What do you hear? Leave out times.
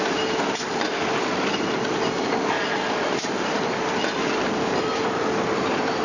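A veneer composer (core veneer builder) running: steady machine noise with a constant mid-pitched hum and occasional sharp clicks.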